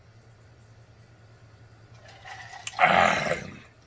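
A man drinking from a large tumbler, the swallows barely audible, then one loud breathy exhale lasting under a second about three seconds in.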